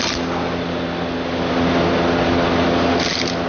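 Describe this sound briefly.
Cordless electric ratchet with a 7 mm Allen bit tightening a rear brake caliper's guide pin bolt: a few short bursts.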